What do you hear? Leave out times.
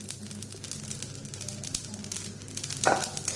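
Mustard seeds popping as they dry-roast with fenugreek in a hot pan: scattered sharp ticks and crackles.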